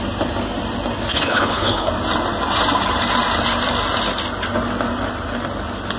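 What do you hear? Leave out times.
Water heating in a steel pot over a gas burner, a steady low hiss, with a few light clicks and taps as dry noodle sticks are dropped in against the pot.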